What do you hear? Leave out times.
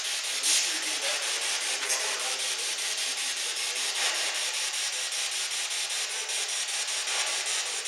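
Radio-sweep spirit box scanning through stations: a steady hiss of static chopped finely by the rapid sweep, with brief snatches of radio voice a few times.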